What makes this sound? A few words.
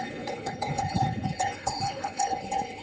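animal bell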